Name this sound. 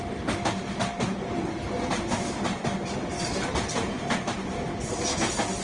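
level crossing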